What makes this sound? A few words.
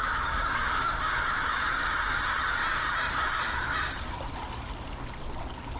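bird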